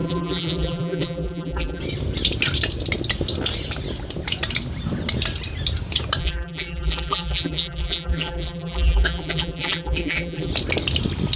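Aloo samosas deep-frying in hot oil: a dense, irregular crackle of small sizzling pops, over a steady low rumble.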